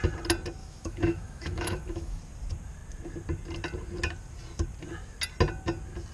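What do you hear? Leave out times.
Irregular metallic clicking and tapping as a hand tool works at a propeller's shaft nut and hub.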